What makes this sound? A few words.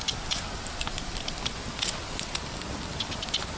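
clicks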